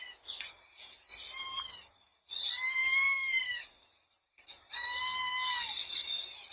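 A cat meowing over and over, about five long, drawn-out meows with short pauses between them: distress calls from a cat with its head stuck in a pipe.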